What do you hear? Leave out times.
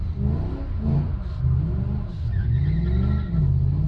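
BMW drift car's engine heard from inside the cabin, revving hard as it is drifted, its pitch rising and falling quickly with the throttle.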